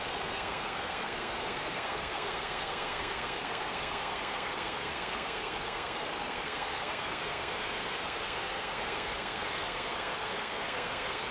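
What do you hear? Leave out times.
Creek water rushing through boulder rapids and small cascades: a steady, even rush of white water.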